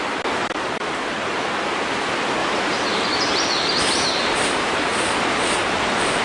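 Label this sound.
broom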